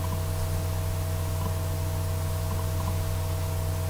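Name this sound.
electrical hum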